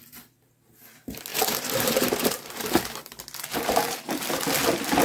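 Clear plastic bag holding vinyl model-kit parts crinkling as it is lifted and handled. It starts about a second in and grows louder toward the end.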